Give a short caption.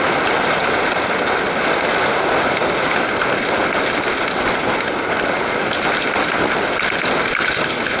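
Mountain bike riding fast down a dirt singletrack: a steady rumble of knobby tyres on dirt and gravel, with scattered clicks and rattles from the bike over the rough ground.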